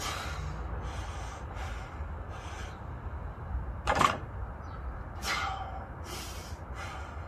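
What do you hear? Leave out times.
A weightlifter breathing hard during heavy safety bar squats: a string of short, forceful breaths.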